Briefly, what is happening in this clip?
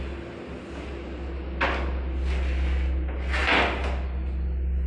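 Steady low hum with two sudden short noises.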